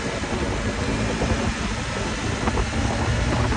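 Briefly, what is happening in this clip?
Motor scooter riding along a road: a steady engine drone mixed with road and wind noise, heavy in the low rumble, with a few small ticks.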